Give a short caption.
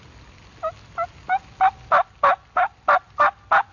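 Wild turkey yelping.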